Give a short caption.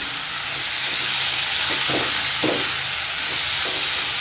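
Shredded chayote sizzling in hot oil in a wok, tossed by a spatula that scrapes and stirs through it in a few short strokes.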